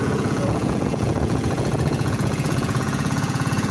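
Engine of a bamboo outrigger boat (bangka) running steadily under way, a fast, even pulsing chug.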